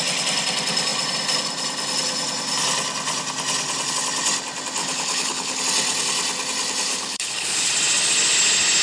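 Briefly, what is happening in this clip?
Harbor Freight roughing gouge cutting the bark off a mesquite log spinning on a wood lathe, chips flying.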